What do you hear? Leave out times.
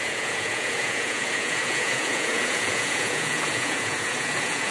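A van driving through floodwater: a steady rush of water around the wheels, with a motor running underneath and a constant high whine.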